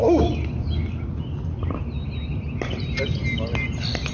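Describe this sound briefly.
Pickleball paddles hitting a plastic ball during a doubles rally: sharp pops at uneven intervals.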